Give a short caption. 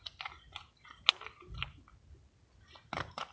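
Fingers squeezing and crushing mothballs and mothball granules in a plastic bowl: irregular crunching and gritty crackles with scattered clicks.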